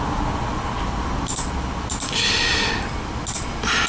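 Computer mouse button clicking: about four short, sharp clicks, each a quick press-and-release pair, spread over a few seconds as line segments are placed in a CAD sketch, with a brief soft hiss in the middle.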